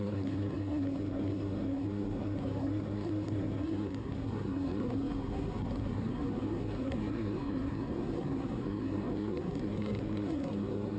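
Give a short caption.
Schweizer 300 helicopter in flight, heard from inside the cockpit: its piston engine and rotor make a loud, even drone that holds steady throughout.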